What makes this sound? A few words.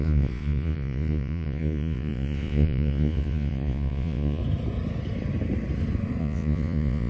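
wind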